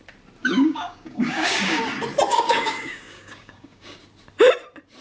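A man laughing heartily in long, breaking peals, with a short loud outburst near the end.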